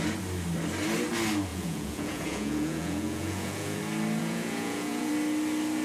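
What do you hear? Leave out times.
MGB B-series four-cylinder engine with a crossflow head, running on an engine dynamometer.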